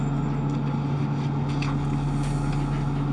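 Steady low machinery drone with an even hiss over it, holding one pitch throughout: the International Space Station's cabin fans and equipment running.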